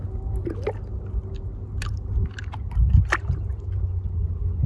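Scattered faint clicks and rustles of handling over a steady low rumble.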